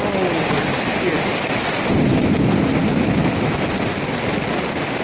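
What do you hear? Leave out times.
Hailstorm: hail and heavy rain pouring down onto pavement, a loud, steady, dense hiss.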